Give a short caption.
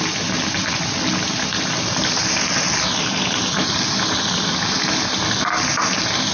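Bakwan vegetable fritters deep-frying in a wok of hot oil: a steady sizzle.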